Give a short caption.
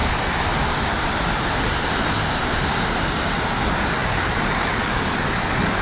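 Steady rushing noise of a large waterfall in spate, even and unbroken.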